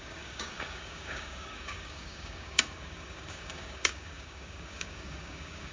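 Hammer striking a chisel at the slots of an electric motor's stator while the old copper windings are cut out: two sharp metallic strikes, about three seconds in and again just after four seconds, with a few lighter clicks. A steady low hum runs underneath.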